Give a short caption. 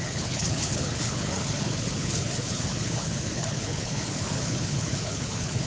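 Steady low rumbling background noise outdoors, with no distinct events standing out.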